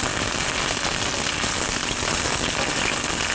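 Freshly added sliced onions sizzling in hot olive oil in a cast iron skillet: a steady crackling hiss as the raw onions cook off their water.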